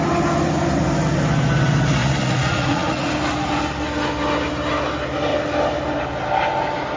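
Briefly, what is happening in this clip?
A GO Transit bi-level passenger train passing at speed, about 120 km/h, pushed by an MP40PH-3C diesel-electric locomotive with a 16-cylinder EMD 710 engine. The wheel and rail noise builds as the coaches approach.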